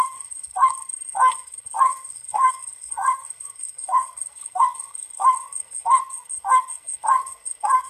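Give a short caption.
White-breasted waterhen calling.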